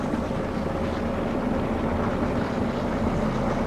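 Scania G 460 truck's 13-litre straight-six diesel engine running steadily at low speed as the truck pulls slowly across the yard, a low even hum.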